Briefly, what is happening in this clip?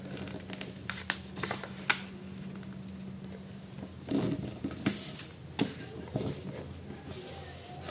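A sheet of A4 printer paper being folded and creased by hand: crisp crackles, rustles and short sliding scrapes as fingers run along the folds, over a faint steady low hum.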